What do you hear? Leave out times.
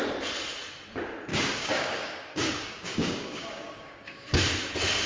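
Barbells loaded with rubber bumper plates dropped onto the gym floor: four heavy thuds, each ringing on briefly.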